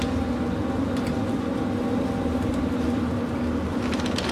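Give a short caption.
Metal barbecue tongs clicking and clattering against the grate of a charcoal kettle grill as pieces of meat are turned, over a steady low mechanical hum.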